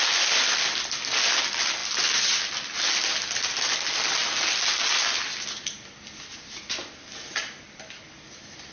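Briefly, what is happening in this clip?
Plastic packaging being handled and opened.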